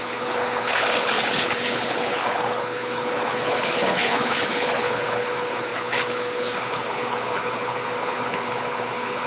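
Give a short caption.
Bissell CleanView Compact Turbo upright vacuum cleaner running steadily, a constant motor whine over the rush of suction.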